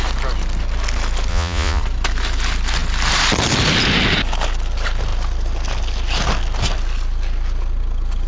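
Plastic grocery bag rustling and crinkling around the camera, holding drink cans, loudest in a burst just before the middle and in sharp crinkles just after, over a steady heavy low rumble on the microphone.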